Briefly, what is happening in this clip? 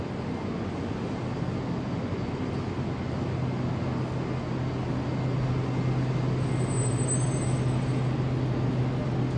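Echizen Railway electric train standing at a station platform, its equipment giving a steady low hum over a general rumble and hiss.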